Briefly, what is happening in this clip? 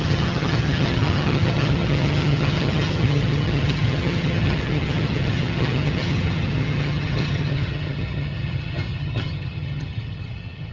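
Freight train of four-axle Fals hopper wagons rolling past close by, its wheels clattering over the rails with many short clicks.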